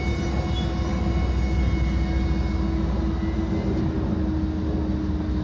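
Diesel-hauled freight train of empty oil tank cars and hoppers rolling past at close range: a steady low rumble of wheels on rail with a held, even hum from the BNSF locomotive.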